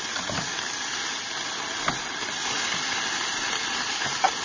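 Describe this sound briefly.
Pea sprouts and bacon sizzling in a frying pan as they are stir-fried with metal tongs.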